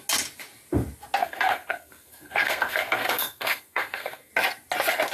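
Kitchen handling noises as food and dishes are moved about on a countertop: a dull thump about half a second in, then a run of small clicks and knocks.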